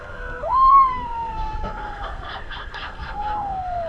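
Voices calling out in long, drawn-out notes that slide down in pitch, the loudest about a second in, over low water and wind noise on a microphone at the water's surface.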